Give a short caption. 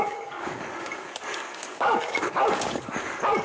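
A hunting dog barking on a wild boar's trail, with barks coming in short runs of two to four, over and over.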